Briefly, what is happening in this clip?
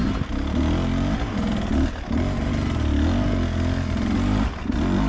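Beta RR 250 Racing two-stroke enduro engine, fitted with an S3 high-compression head, revving up and down continuously as the throttle is worked on an uphill trail, its pitch rising and falling over and over.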